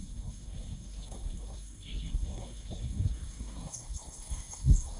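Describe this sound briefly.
Outdoor field ambience.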